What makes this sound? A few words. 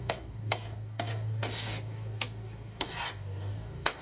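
stirring spoon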